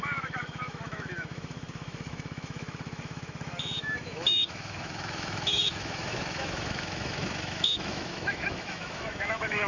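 Motorcycle engine running with a steady low pulsing that fades out about halfway through, under shouting voices. A few short, sharp high-pitched sounds come in the middle, and voices shout again near the end.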